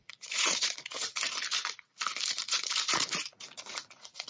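Clear plastic sleeve crinkling and rustling in several bursts as it is opened and a small spiral-bound desk calendar is slid out of it; the handling quiets down about three and a half seconds in.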